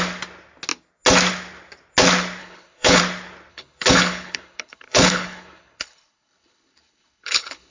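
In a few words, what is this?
pistol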